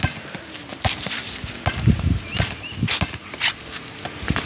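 Basketball dribbled on a concrete court: a series of sharp bounces, a little under a second apart.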